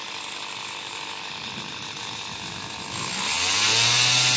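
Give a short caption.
Small two-stroke gas engine of an RC airboat, driving its caged propeller.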